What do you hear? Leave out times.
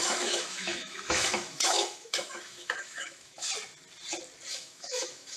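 Boneless chicken pieces sizzling in oil in a steel kadai while a metal spoon stirs them, scraping and clinking against the pan many times.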